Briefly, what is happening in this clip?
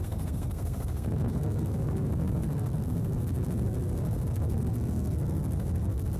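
Helicopter engine and rotor noise, a loud steady rumble.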